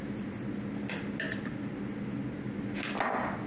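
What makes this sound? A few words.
glass jar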